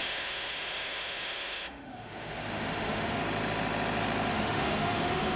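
Sullair diesel air compressor running, with a loud hiss of compressed air blowing from its open outlet ball valve that cuts off suddenly about one and a half seconds in as the valve is shut; the diesel engine keeps running steadily.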